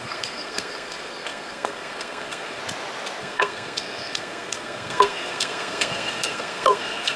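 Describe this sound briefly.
Long wooden pestle pounding garlic and ginger in a stone mortar.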